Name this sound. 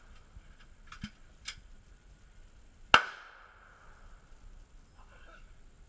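handgun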